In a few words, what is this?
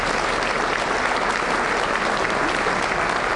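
audience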